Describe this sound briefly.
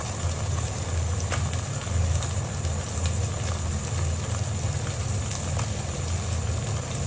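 Duck eggs frying gently in oil in a non-stick pot: a soft, steady sizzle with a few faint pops, over a low steady hum.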